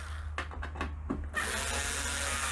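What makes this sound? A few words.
cordless screwdriver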